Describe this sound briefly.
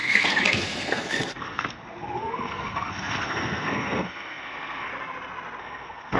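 Arrma Outcast 4S brushless RC truck driving over rough dirt and rocks, its electric motor whining up and down in pitch as it speeds up and slows, with tyre and gravel noise. A few sharp knocks as the truck hits rocks.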